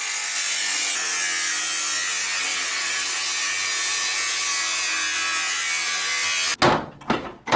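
Cordless angle grinder running steadily as it cuts through a car's front radiator support, then cutting off suddenly about six and a half seconds in. Several short knocks follow in the last few seconds.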